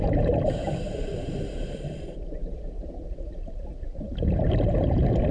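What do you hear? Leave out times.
Scuba diver breathing through a regulator underwater: a short hiss on each inhale and a louder, low, bubbling rumble of exhaled bubbles on each exhale.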